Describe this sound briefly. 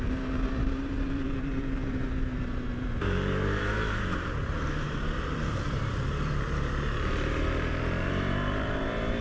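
KTM Duke 390's single-cylinder engine running at a steady cruise with wind rush.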